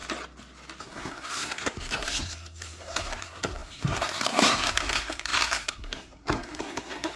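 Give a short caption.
Plastic bags of Lego bricks crinkling and the loose bricks rattling inside them as a small cardboard Lego set box is opened and emptied, a dense run of rustles and sharp clicks.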